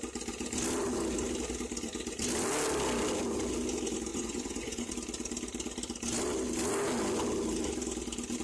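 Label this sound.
motorcycle engine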